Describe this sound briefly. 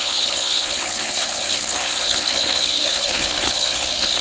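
Small ultrasonic cleaner running with a sheet of aluminium foil in its bath.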